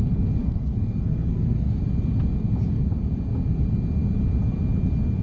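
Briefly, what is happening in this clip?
Cabin noise inside an Airbus A340-600 landing: a loud, steady rumble of engines and airflow.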